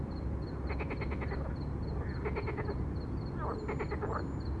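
Frogs croaking in a spring mating chorus: three rattling calls, each a quick run of clicks lasting about half a second, about one, two and a half and four seconds in.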